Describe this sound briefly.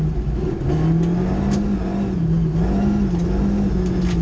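Classic rally car's engine heard from inside the cockpit at speed on a gravel stage, revving up and dropping back again and again through gear changes and lifts. Sharp clicks of gravel hitting the underbody are scattered throughout.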